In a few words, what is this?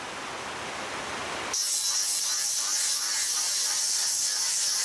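angle grinder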